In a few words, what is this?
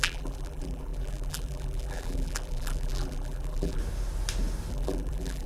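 clicks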